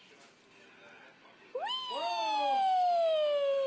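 A dog's long, drawn-out whining howl starting a little under two seconds in: its pitch jumps up sharply, then slides slowly downward. It is the jealous dog crying for attention.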